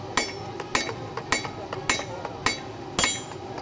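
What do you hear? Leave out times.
Blacksmith's hand hammer striking a red-hot iron bar on an anvil: hand forging.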